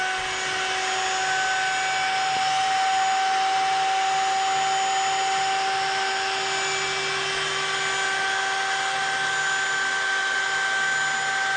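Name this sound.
electric motor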